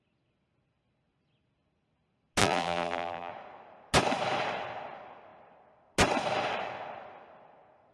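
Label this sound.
rifle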